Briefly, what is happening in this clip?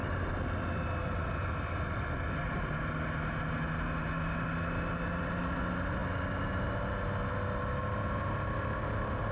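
Triumph Speed Triple 1050's three-cylinder engine running at a steady cruise, loud and even.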